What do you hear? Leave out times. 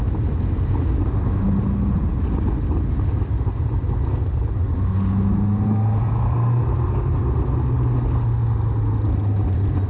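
Motorbike engine running steadily at cruising speed amid road and traffic noise.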